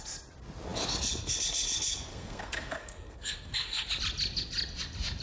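American oystercatchers calling: several runs of rapid, high piping notes, one run after another, over a steady low rumble.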